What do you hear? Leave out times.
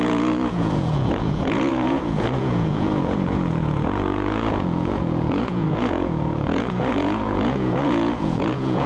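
Dirt bike engine revving hard and backing off over and over, its pitch repeatedly climbing and dropping as the rider accelerates and rolls off the throttle around the motocross track, heard from a helmet-mounted camera.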